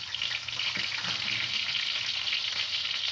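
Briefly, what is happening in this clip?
Chicken feet, fish and beef sizzling as they fry together in a pan.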